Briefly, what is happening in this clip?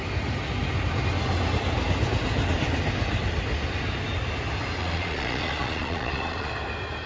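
Florida East Coast Railway freight cars, including double-stack intermodal cars, rolling past on steel wheels and rails with a steady low rumble.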